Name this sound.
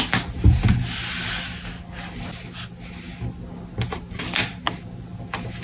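sticker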